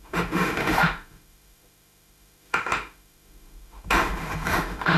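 Knife blade drawn through an AnySharp pocket knife sharpener three times, each pull a short metal scrape; the last pull is the longest and the middle one the shortest.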